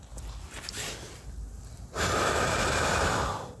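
A person blowing one long breath onto the embers of a small dying fire to revive it. The breath starts about two seconds in and lasts about a second and a half.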